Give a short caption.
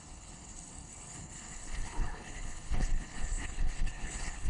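Domestic cat purring close to the microphone.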